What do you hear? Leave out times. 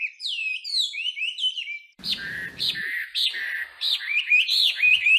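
Chinese hwamei singing: a long, fast run of varied whistled phrases, sweeping up and down.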